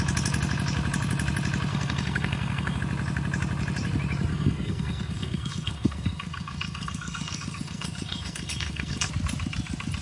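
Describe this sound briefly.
Single-cylinder diesel engine of a Kubota two-wheel walking tractor chugging steadily under load while pulling through the ground.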